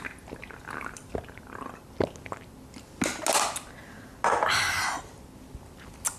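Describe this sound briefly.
Close-up chewing of braised pork trotter.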